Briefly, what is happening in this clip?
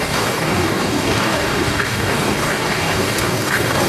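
Pool water trickling and lapping steadily.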